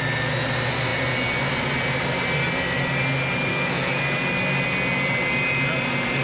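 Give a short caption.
BAC Strikemaster's Rolls-Royce Viper turbojet running steadily at low throttle, heard from the cockpit: a loud, even rush under a low hum, with a high whine that slowly rises in pitch.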